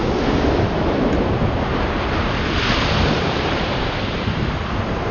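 Rough ocean surf breaking and washing against the boulders of a rock jetty, with one wave crashing in with a splash about two and a half seconds in. Wind buffets the microphone throughout.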